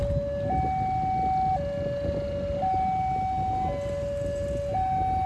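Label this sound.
level crossing alarm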